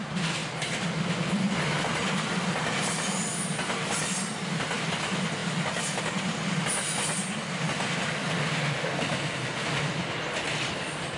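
A JR West 227 series electric multiple unit passing close by on a curve. Its wheels clatter over the rail joints under a steady low hum. High-pitched wheel squeals break in several times in the middle.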